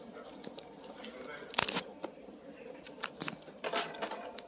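Busy airport baggage-hall background murmur with several sharp clicks and knocks, the loudest a little before two seconds in.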